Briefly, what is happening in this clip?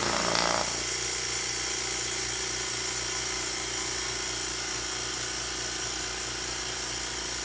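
Harbor Freight Fortress Ultra Quiet 2-gallon, 135 PSI air compressor running as it fills its tank from empty: a steady, quiet hum that the meter held close puts at around 70 decibels.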